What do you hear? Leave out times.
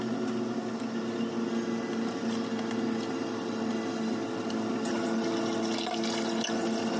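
Wet food being handled at a stainless-steel kitchen sink: squishing and dripping sounds as sliced potatoes and shredded vegetables are moved between bowls.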